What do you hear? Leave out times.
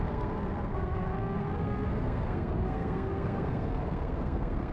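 Kawasaki Ninja H2's supercharged inline-four pulling hard at speed.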